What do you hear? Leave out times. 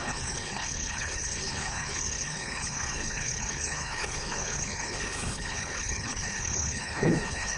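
Insects chirping in a steady, regularly repeating pulse.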